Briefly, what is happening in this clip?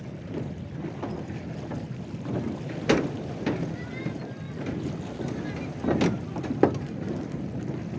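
Small lake waves lapping and splashing at the water's edge: a steady wash with a few sharper slaps now and then.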